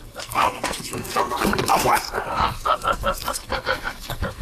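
A man making playful, animal-like vocal noises: scattered short sounds, then a quick run of short breathy sounds, about five a second, in the second half.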